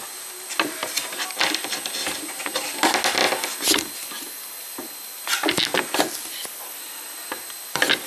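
Camera handling noise: scattered knocks and rubbing as the hand-held camera is moved and steadied, in a few clusters with quieter gaps between.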